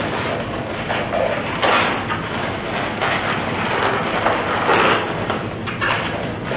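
Inflated latex twisting balloons (160s) rubbing against each other and against the hands as they are handled and tied, in irregular rustling bursts, loudest about one and a half seconds in and again about four and a half seconds in.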